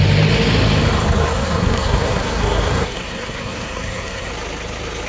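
A vehicle engine idling with street noise. The engine sound drops away about two and a half seconds in, leaving quieter background noise.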